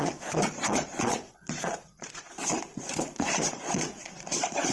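A hand beating thick urad dal bonda batter in a steel bowl: wet slapping strokes at about three a second, with a short pause about one and a half seconds in.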